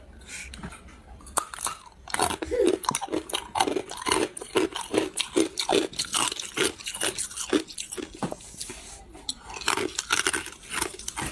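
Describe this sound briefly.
Ice coated in matcha powder being bitten and chewed close to the microphone: a dense, irregular run of sharp cracks and crunches as the ice breaks between the teeth.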